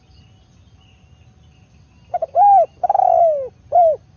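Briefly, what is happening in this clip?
Spotted dove cooing.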